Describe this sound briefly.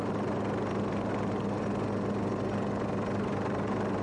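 Steady drone of a helicopter's engine and rotor, heard from aboard. Low tones hold one unchanging pitch throughout.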